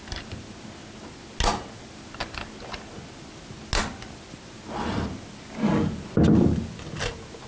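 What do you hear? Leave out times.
Scattered clicks and knocks of the aluminium FMHD vacuum area gripper being handled on a wooden workbench as its quick-change profile is fitted back on and tightened.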